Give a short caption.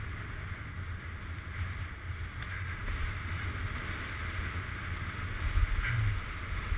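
Wind buffeting a helmet-mounted camera over the hiss of mountain bike tyres on a packed-dirt trail during a downhill run.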